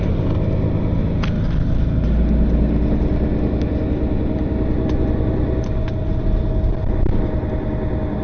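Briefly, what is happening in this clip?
Mercedes-Benz Citaro Facelift city bus's diesel engine driving in service: it pulls up in pitch, eases off and pulls again several times, with a steady whine riding over the engine.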